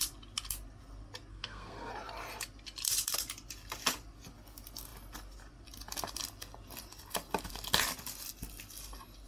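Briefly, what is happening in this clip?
Clear plastic shrink-wrap being torn and crinkled off a cardboard trading-card box, with many sharp crackles.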